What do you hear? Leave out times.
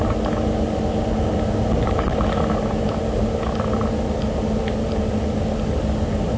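Steady road and engine noise of a car driving, with faint short ticks now and then.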